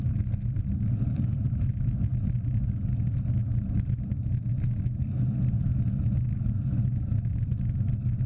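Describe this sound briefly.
Steady rush of wind on a handlebar-mounted action camera and the low rumble of mountain bike tyres rolling over a gravel forest road at speed.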